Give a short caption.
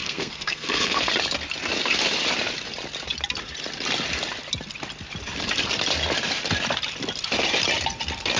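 Freshly burnt charcoal clinking and crunching as a charcoal kiln is raked open with long-handled rakes.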